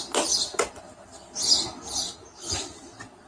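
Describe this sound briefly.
Hands handling a Sony Alpha camera with a zoom lens.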